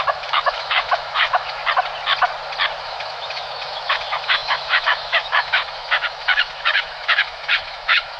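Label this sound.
frog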